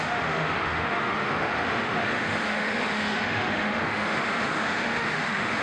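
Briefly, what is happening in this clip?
Diesel engines of Tata Prima race trucks running hard as a group of trucks races round a circuit: a loud, steady engine din whose engine notes shift up and down as the trucks accelerate and pass.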